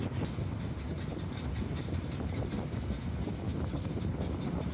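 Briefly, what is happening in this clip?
Wind buffeting the microphone: a loud, steady rumble that flutters irregularly, with no clear machine tone.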